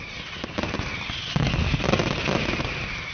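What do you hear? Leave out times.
Aerial fireworks display: dense continuous crackling.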